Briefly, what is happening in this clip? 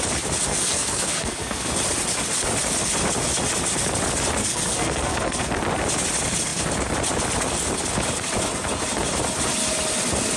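Passenger train running at speed, heard at an open carriage window: a loud, steady rush of wheels on the rails and air streaming past.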